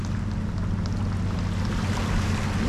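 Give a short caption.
Small waves lapping and trickling over the stones and rocks of a shoreline, with many small splashes. Under them runs a steady low rumble.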